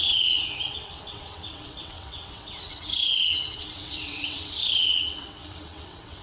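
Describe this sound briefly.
Wild insect and bird ambience.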